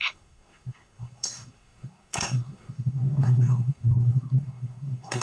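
About five faint, sharp clicks at a computer, unevenly spaced, as a screen share and slideshow are set up, over a faint low hum.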